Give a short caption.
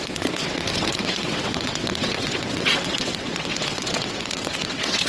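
Cooking over an open wood fire: a steady sizzling hiss with scattered crackles and pops.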